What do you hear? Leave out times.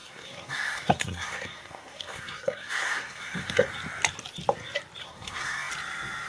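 Stone roller grinding wet paste on a stone slab, with scattered knocks and scrapes of stone on stone. Crows caw repeatedly in the background.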